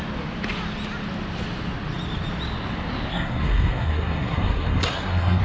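Wind buffeting the microphone as a low rumble that swells in gusts in the second half, with faint bird chirps and one sharp click about five seconds in.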